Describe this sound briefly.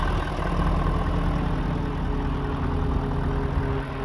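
Ford F-250 Super Duty pickup engine idling steadily.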